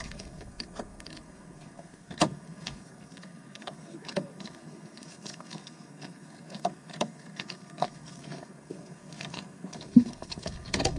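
Scattered small clicks and taps of a screwdriver and fingers working wires into a plastic terminal block on the back of an RV refrigerator, with one sharper click about two and a half seconds in.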